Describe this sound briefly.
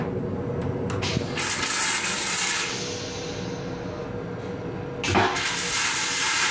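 Metro-North M7 railcar lavatory toilet.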